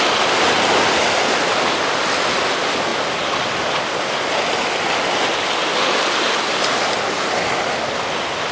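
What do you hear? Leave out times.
Surf in a rough ocean inlet: a steady wash of breaking waves and rushing water that swells and eases slowly.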